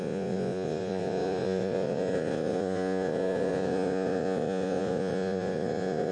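Kymco Agility 50 scooter engine, running on a new cylinder after a seizure, accelerating: its pitch climbs for about a second and a half, then holds steady at speed and eases off near the end.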